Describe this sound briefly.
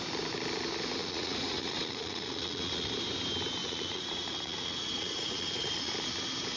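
A motor in dryer vent cleaning equipment running steadily with a high whine.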